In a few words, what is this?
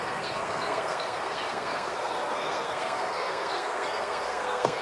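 bird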